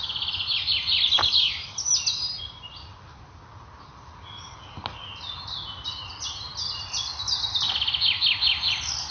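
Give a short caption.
Birds singing.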